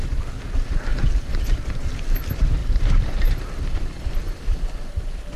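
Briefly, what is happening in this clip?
Mountain bike riding fast down a rough, dry dirt trail: wind buffeting the action camera's microphone over a steady tyre rumble, with frequent rattles and knocks from the bike as it goes over bumps.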